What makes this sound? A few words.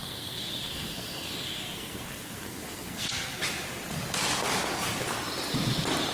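footsteps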